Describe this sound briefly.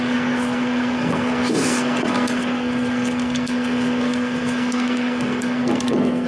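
Hand tools working on engine-bay fittings: scattered knocks and clacks.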